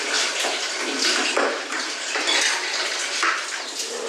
sound of farm marmalade kitchen, Poços de Caldas - Rabelo, Poços de Caldas - MG, Brasil - sound of farm marmalade kitchen
This soundscape archive is supported by Projeto Café Gato-Mourisco – an eco-activism project host by Associação Embaúba and sponsors by our coffee brand that’s goals offer free biodiversity audiovisual content.
Região Sudeste, Brasil, 7 April 2022